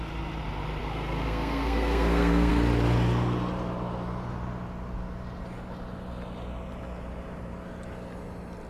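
A car driving past close by on the road, its engine and tyre noise growing louder to a peak almost two and a half seconds in and then fading away, with a steady low engine hum lingering after.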